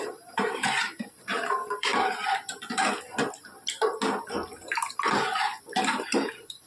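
A pot of dal boiling, the thick liquid bubbling and splashing in short irregular bursts, about one or two a second.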